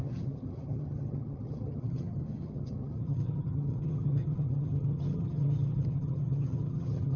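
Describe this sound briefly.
E129 series electric train standing with its equipment running.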